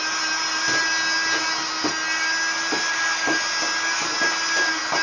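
Small electric cleaning brush running with a steady motor hum while its bristles scrub dust off a TV circuit board in short, irregular strokes, about one or two a second.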